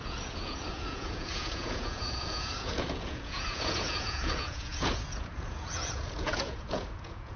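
Traxxas Slash BL-2S 2WD RC truck driving on a dirt track, its brushless motor whining high in two throttle runs over a steady low rumble, with a few sharp knocks in the second half.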